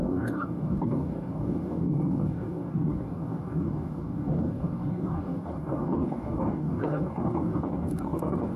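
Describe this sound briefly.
Running noise inside a State Railway of Thailand sleeper coach on the move: a steady low rumble of wheels on rail and the car body.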